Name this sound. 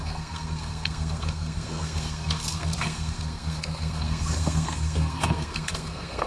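trolling motor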